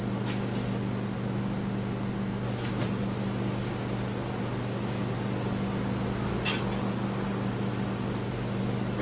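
Steady hum of electric shop fans, with a few faint light clicks.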